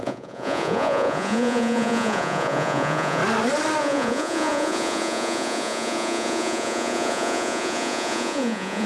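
Vitamix 5200 power blender motor starting up and running on large chunks of raw pumpkin. Its pitch climbs, sags and recovers about three seconds in, holds steady, then dips and rises again near the end as the pumpkin turns smooth.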